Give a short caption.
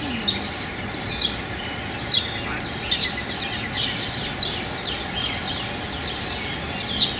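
Mallard ducklings peeping.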